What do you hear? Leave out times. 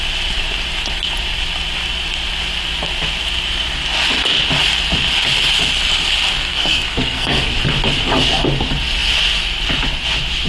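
Spatula stirring a thick shredded-chicken and cream filling in a metal pot, with scrapes and knocks against the pot, over a steady hiss.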